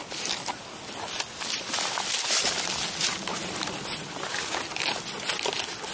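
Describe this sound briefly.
Dry leaf litter and twigs crackling and rustling as dogs move about and nose through them close to the microphone: a dense, irregular crackle that swells and fades.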